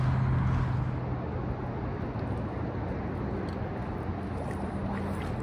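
Steady outdoor wind noise on the microphone with a low hum underneath, dropping a little about a second in, with a few faint clicks later on.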